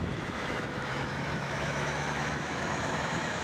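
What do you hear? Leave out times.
Heavy trucks with tipper trailers driving across a yard: diesel engines running, their pitch rising and falling as they pull away and change gear, with a faint whistle riding on top.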